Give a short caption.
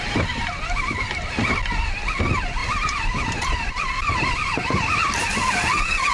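Wind buffeting the microphone and small waves knocking against an inflatable boat's hull, with many short knocks. Behind them runs a continuous high warbling chorus.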